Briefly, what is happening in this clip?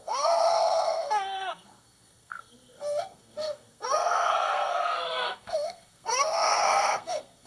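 Amazon parrot giving a run of wailing, crying calls that mimic a crying child.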